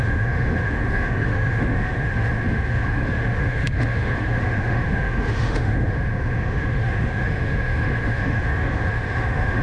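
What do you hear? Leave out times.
Wind buffeting the microphone of a camera on a racing bicycle moving at speed, a steady rushing noise, with a steady high whine held over it and a few faint clicks.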